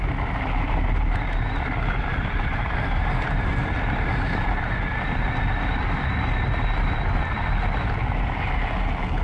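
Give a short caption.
Electric mountain bike riding over a packed snow trail: a steady rush of tyres on snow and drivetrain noise with a faint high whine from the motor.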